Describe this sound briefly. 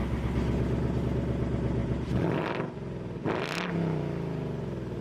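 2021 Ford Mustang GT's 5.0-litre V8, freshly started, idling through its quad-tip active exhaust and revved in about nine short blips, each falling back to a steady idle.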